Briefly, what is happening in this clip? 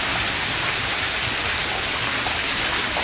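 Steady rushing hiss of water falling at a partly frozen waterfall, growing slowly louder, with a few faint clicks.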